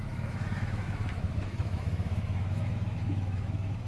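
An engine idling nearby, a steady low drone with faint voices in the background.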